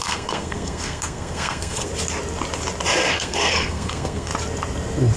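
Small foil sachet of chili powder crinkling as it is handled and shaken out, with scattered light clicks and a couple of short rustles past the middle.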